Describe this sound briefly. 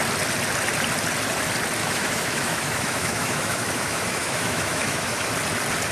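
Mountain stream rushing over rocks, a steady unbroken flow of water noise.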